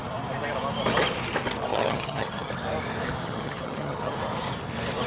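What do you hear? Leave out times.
Radio-controlled monster truck driving and jumping on turf, with its motor and tyres running and sharp knocks as it lands on wooden ramps and plastic crush-car bodies.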